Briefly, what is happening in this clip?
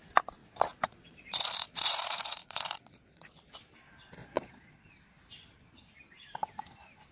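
Loose pearls clicking against each other and against the nacre of an opened mussel shell as they are picked out by hand, in many small irregular ticks.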